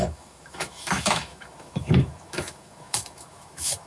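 Card and craft items being moved about on a work mat by hand: scattered rustles and light knocks, the loudest a low knock about one and a half seconds in, and a sharp click near the end.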